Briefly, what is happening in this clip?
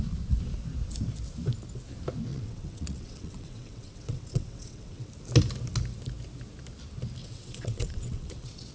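Scattered clicks and knocks of a laptop being handled and typed on at a lectern, picked up by the lectern microphone, over a low rumble.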